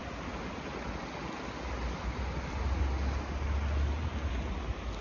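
Steady rushing noise with a low rumble that swells about halfway through.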